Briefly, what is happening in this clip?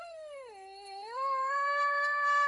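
Alaskan Malamute puppy howling.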